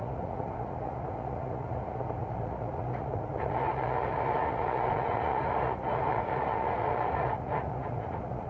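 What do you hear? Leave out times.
A 060-DA (LDE2100) diesel-electric locomotive heard from inside its cab while under way: its Sulzer diesel engine runs steadily over the rumble of the wheels on the rails.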